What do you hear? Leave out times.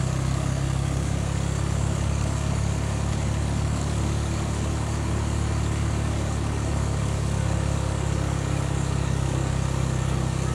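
The engine of a small vehicle running steadily while travelling, with steady wind and road hiss.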